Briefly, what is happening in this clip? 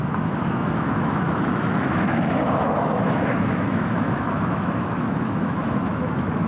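City street noise with a vehicle passing out of sight.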